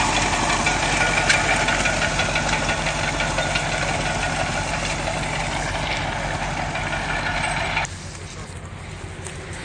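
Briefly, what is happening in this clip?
Tractor engine running under load close by as it pulls a plough through the soil.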